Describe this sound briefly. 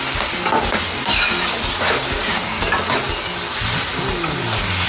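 A metal spoon stirring and knocking in stainless steel cooking pots over a steady sizzle of frying.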